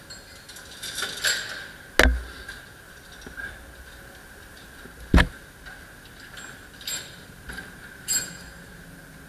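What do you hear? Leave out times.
Metal clinks and small clicks as the metal fittings of a Lindauer Schere are handled and fitted, with two sharp metallic knocks.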